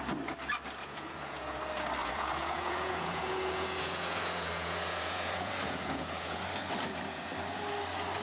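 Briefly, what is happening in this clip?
Caterpillar skid steer loader's diesel engine running steadily as the machine drives past close by and on away.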